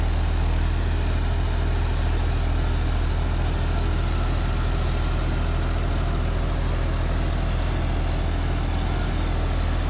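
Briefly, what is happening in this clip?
John Deere 5405 tractor's three-cylinder diesel engine running steadily under load while pulling a 10-foot rotavator through dry soil with the PTO engaged.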